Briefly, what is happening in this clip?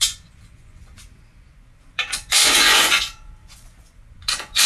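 Sped-up sound of 14 mm nuts being wrenched off a vehicle's front crash bar: scattered sharp metal clicks and clinks.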